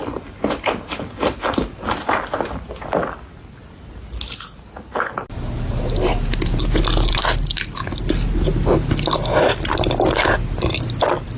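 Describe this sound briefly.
Close-miked eating sounds: loud crunching bites of toasted garlic bread and wet chewing of fettuccine alfredo.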